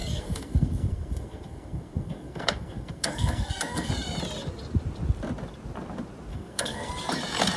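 A truck-mounted beehive crane's motor whining in short runs as the boom is worked, each run opening with a click and bending in pitch as it starts: one ends just after the start, another comes about three seconds in, and a third near the end.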